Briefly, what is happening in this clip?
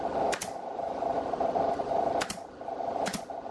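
Pneumatic nail gun firing into plywood.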